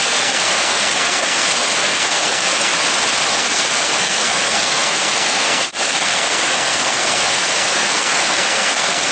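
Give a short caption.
Creek water rushing steadily, a loud even wash of running water, broken by about five very brief dropouts.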